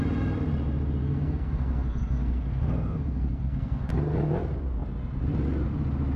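Motorcycle engine running at a steady cruise, with wind noise on the microphone and a single sharp click about four seconds in.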